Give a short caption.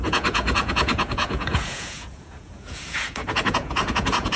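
A large metal coin scraping the coating off a scratch-off lottery ticket in rapid back-and-forth strokes.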